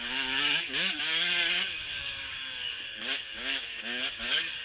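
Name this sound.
dirt bike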